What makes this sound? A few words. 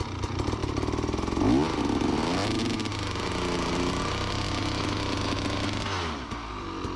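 dirt bike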